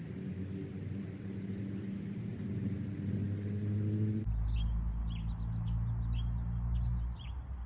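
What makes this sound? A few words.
bird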